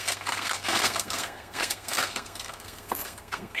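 Thin clear plastic bag crinkling and rustling in irregular bursts as a propeller is worked out of it, settling down about halfway through.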